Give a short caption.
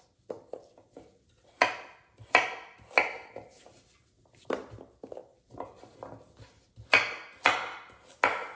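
Chef's knife chopping carrots on a wooden cutting board: a run of irregular chops, the loudest in two quick groups of three.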